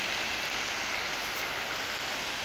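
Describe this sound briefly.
Steady splashing of fountain jets falling into a pool, an even hiss of water over a low background rumble.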